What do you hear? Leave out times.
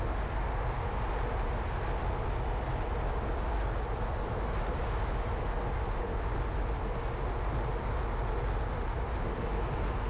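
Steady wind rush and road noise from riding a road bike through a long road tunnel, with a constant low rumble and a faint steady hum, echoing off the tunnel walls.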